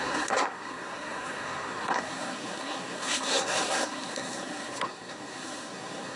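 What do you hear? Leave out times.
A large curved chopping knife cutting raw meat on a wooden cutting board.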